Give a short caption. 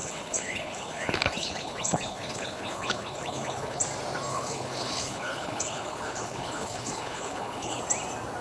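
Wild birds singing and calling, with short high chirps repeating throughout and several quick runs of falling notes, over a steady outdoor background hiss.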